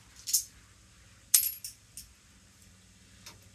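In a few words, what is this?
doorknob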